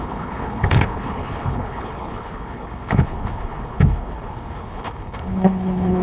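A few short clicks and knocks of handling, then about five and a half seconds in a cordless drill's motor runs steadily for about a second, driving a screw, its pitch falling slightly.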